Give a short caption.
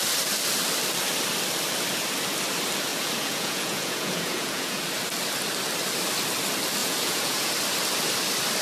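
Heavy driving rain in a windy thunderstorm.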